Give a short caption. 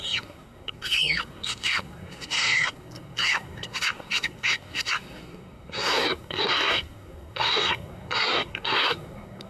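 Squirrel calling: dozens of short, harsh chattering calls, some sliding up and down in pitch, in irregular clusters with brief gaps.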